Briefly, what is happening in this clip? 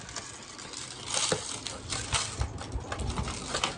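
Scattered plastic clicks, knocks and rattles of a small plastic marble game and its cardboard packaging being handled.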